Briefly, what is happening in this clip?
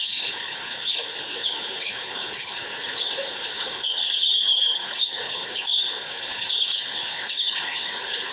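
A flock of caged African lovebirds chirping, with many short, high-pitched chirps and calls overlapping continuously.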